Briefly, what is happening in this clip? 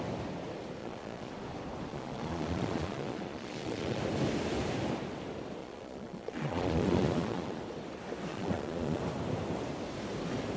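Sea waves washing in and breaking.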